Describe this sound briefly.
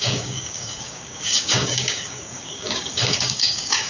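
Coloured paper being handled and folded by hand: faint, irregular rustles and crinkles with a few sharper clicks.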